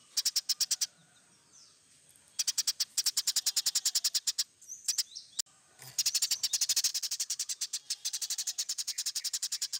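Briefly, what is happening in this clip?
Small songbird giving rapid-fire 'tembakan' calls.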